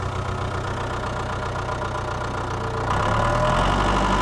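Ride-on toy tractor driving over a dirt track: a steady engine-like running drone that grows louder about two and a half seconds in.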